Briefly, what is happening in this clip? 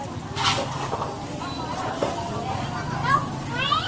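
Background chatter of several voices, none close.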